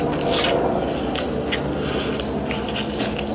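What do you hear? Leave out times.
Close-up eating of steamed crab legs: scattered sharp clicks and cracks of the shell, with wet sucking and chewing as the meat is pulled out with the mouth.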